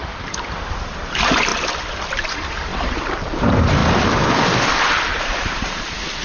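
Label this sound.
sea waves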